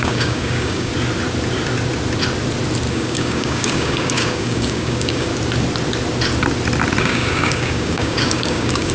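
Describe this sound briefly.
Bichon frise puppy chewing and biting a plush toy: faint, irregular small clicks and soft gnawing.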